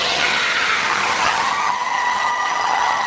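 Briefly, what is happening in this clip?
A large crowd of children clapping and cheering, with a few high voices held above the noise.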